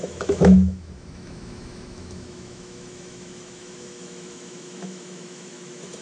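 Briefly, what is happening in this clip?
Steady electrical hum.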